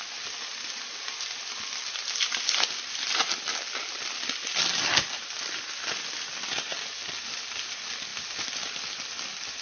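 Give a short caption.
Beef smash-burger patties frying in hot oil in a frying pan: a steady high sizzle.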